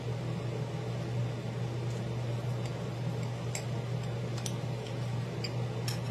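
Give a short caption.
A knife cutting through a crunchy, pan-browned flour-tortilla burrito on a plate.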